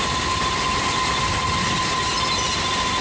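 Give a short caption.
Rice-loading conveyor machinery running steadily, with a constant high whine over a continuous rushing noise.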